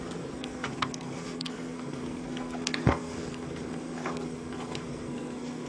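Scattered small clicks and taps of the Corsair Dominator Airflow fan unit's brackets being handled and hooked onto the memory modules' retention tabs, the loudest about three seconds in, over a low steady hum.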